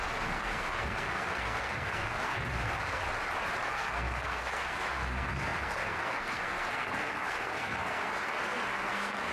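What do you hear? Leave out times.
Concert audience applauding an orchestra.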